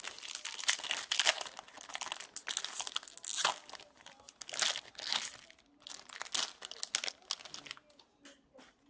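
A trading card pack's black wrapper being torn open and pulled apart by hand, crinkling and crackling in quick irregular bursts, with a few scattered crackles near the end.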